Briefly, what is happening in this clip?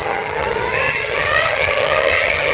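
2.4-litre V8 Formula 1 engines running: one holds a steady high note.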